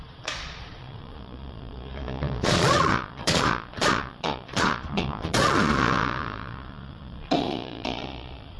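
Cordless impact wrench hammering at a subframe bolt in a run of short trigger bursts, the first and last longer, with a few sharp clicks of the tool before and after.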